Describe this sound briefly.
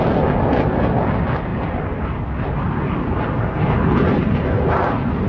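MiG-21 fighter's turbojet engine running at high power during a flypast.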